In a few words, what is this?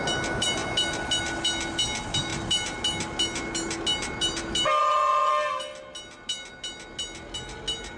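crossing bell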